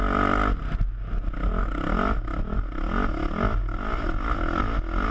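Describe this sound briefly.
Sport ATV engine revving up and down as the quad is ridden, its pitch repeatedly rising and falling, with heavy wind rumble on the helmet-mounted microphone.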